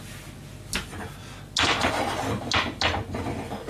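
Cookware being handled: a light click about a second in, then a sharp knock, and two more knocks close together about a second later.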